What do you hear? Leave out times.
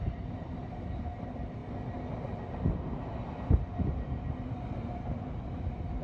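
A Class 66 diesel locomotive sounds a few short blasts on its horn as it approaches.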